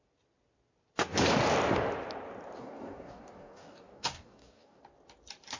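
One shot from a handloaded 6.5 PRC bolt-action rifle about a second in: a sharp crack followed by a long rolling echo that fades over about three seconds. Then several sharp metallic clicks as the bolt is worked.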